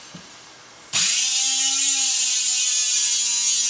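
Brushless electric motor of a RUNSUN RB20 handheld rebar bender starting suddenly about a second in and running loudly and steadily with a high whine as it bends a steel rebar to 90 degrees. A small click comes just before it starts.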